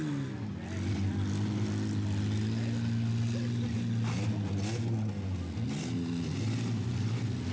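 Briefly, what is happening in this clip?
Minivan engines in a demolition derby revving hard, their pitch rising and falling again and again as the vans accelerate and ram each other, with a few knocks of bodywork colliding.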